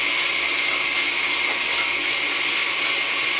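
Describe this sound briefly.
Large horizontal band sawmill running, its blade cutting through a huge log with a steady high-pitched hiss.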